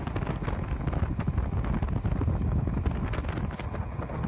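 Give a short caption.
Wind buffeting a phone microphone over the steady running of a 150 hp Yamaha Pro V two-stroke V6 outboard and the hull on the water, as a bass boat runs at speed, with several louder gusts.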